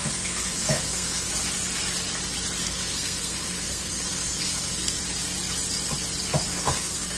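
Flour-dredged beef chunks sizzling steadily as they brown in hot oil in a pan, with a light tap about half a second in and two more near the end.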